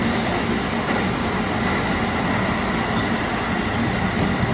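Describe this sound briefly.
Running noise inside a JR Kobe Line Special Rapid electric train at speed: a steady rumble of wheels on rail.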